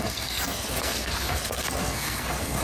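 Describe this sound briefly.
Footsteps of people walking through tall dry grass and brush, with a steady crackle and rustle of stalks underfoot and against clothing.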